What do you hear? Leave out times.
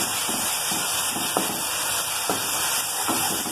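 Onion-and-spice masala sizzling with a steady hiss in a nonstick kadai, a little water just added to keep it from burning. A wooden spatula scrapes and taps against the pan at irregular moments as it is stirred.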